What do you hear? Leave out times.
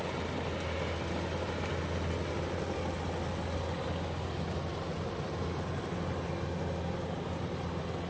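Kubota DC-105X combine harvester running steadily while cutting rice: a continuous low diesel engine hum with the clatter and rush of its cutting and threshing machinery.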